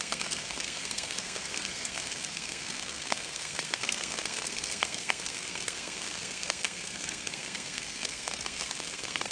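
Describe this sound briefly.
Steady rain falling on a surface, with many sharp individual drop hits ticking through an even hiss.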